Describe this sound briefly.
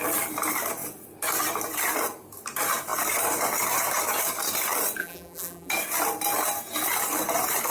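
Steel spoon stirring sugar into custard powder mixed with milk in a stainless steel bowl, scraping and clinking against the bowl's sides. A few light clinks come first as the sugar goes in.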